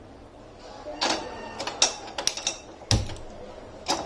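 A gas stove burner being switched on and lit, giving a run of sharp clicks and knocks, about six in all. The heaviest is a knock with a low thud about three seconds in.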